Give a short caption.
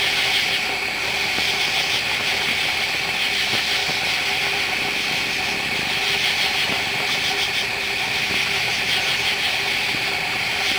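Night insect chorus: crickets trilling steadily, with katydids calling in repeated pulses over them.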